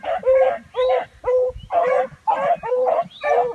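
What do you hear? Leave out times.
A small pack of beagles baying while running, several hounds giving quick, short, repeated barks that overlap.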